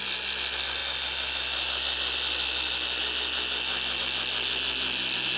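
Electric dual-action (oscillating) car polisher running steadily with a foam pad buffing polish on car paint: an even motor hum with a high whir and no change in speed.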